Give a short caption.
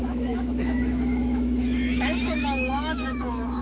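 Steady low hum and rumble of the tour boat's motor. Over it run voices or calls whose pitch wavers rapidly, on and off.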